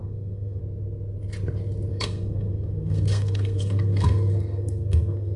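Serrated knife cutting cherry tomatoes over a stainless steel pot, with about six light clicks and knocks of the knife and the falling tomato pieces against the pot.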